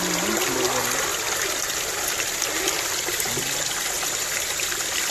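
Shallow creek water trickling steadily.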